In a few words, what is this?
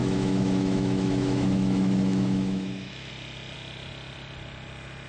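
boat engine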